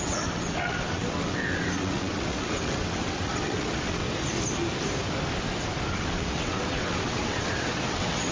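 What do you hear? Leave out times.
Woodpecker calling.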